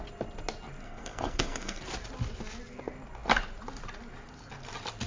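Clear plastic shrink-wrap being torn and peeled off a sealed trading-card box: crinkling and crackling with scattered clicks and taps, a thump near the start and one sharp click a little past halfway.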